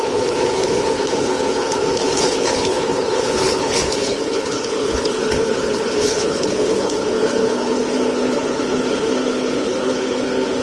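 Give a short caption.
A few handling knocks and clicks.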